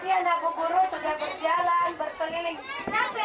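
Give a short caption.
Many young children's voices at once, high-pitched and overlapping, talking and calling out without a break.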